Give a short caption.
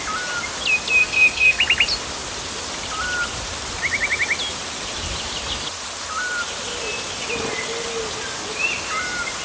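Tropical forest birds calling over a steady hiss of water.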